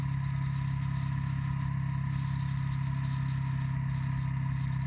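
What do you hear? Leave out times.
Engine of the camera vehicle running on an open road.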